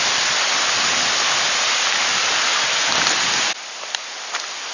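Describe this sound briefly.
Rushing water of a small rocky forest creek tumbling over cascades.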